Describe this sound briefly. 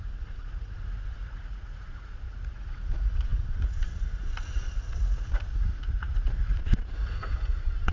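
Wind buffeting the onboard camera's microphone as a low rumble, with water rushing along the racing catamaran's hulls.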